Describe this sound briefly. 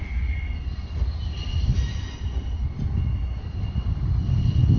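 Norfolk & Western 611, a J-class 4-8-4 steam locomotive, approaching at a distance: a low, uneven rumble with thin, high-pitched squealing from the wheel flanges on the curve.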